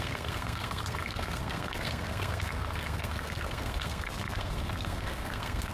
Muhlenberg College, West Chew Street, Allentown, PA, USA - Melting Snow
Snow melting off low lying frat house roof